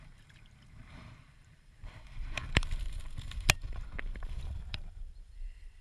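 Water sloshing and splashing as a pike is lowered by hand into the shallows and held there, with a few sharp knocks, loudest about two and a half and three and a half seconds in, over low wind rumble on the microphone.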